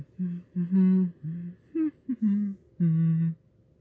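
A person humming a string of short notes at changing pitch, ending with a short laugh.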